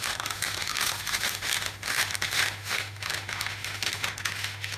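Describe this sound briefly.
Plastic blind-bag packet of toy bricks crinkling and tearing as it is handled and ripped open by hand, in a dense run of irregular crackles.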